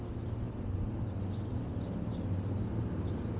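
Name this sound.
traffic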